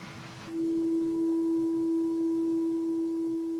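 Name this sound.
bell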